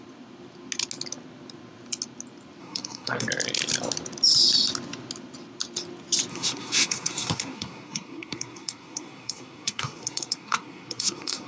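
Typing on a computer keyboard: scattered, uneven keystroke clicks as label text is typed, over a faint steady hum.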